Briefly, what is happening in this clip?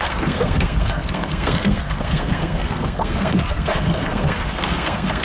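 Wind buffeting the microphone and choppy sea water slapping and splashing against a fishing kayak's hull.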